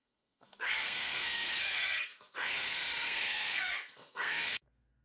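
A cat screaming during mating as the male mounts her: three very loud, drawn-out yowls with a wavering pitch, the last one short and cut off about four and a half seconds in.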